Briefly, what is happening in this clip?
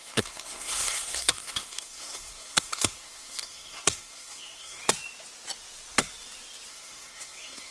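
A hand tool chopping at bamboo shoots.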